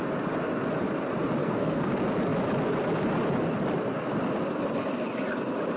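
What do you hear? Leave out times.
Kart engine running hard at racing speed, heard on board, easing off briefly a few times.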